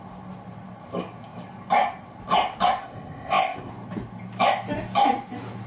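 A dog barking sharply and repeatedly, about nine short barks in quick succession that start a little over one and a half seconds in.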